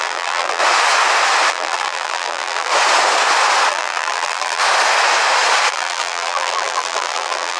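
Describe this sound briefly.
Steady hiss of waves breaking and washing on a shore.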